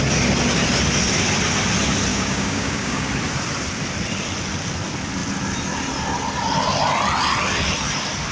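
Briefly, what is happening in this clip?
Road noise from a vehicle driving on a wet highway.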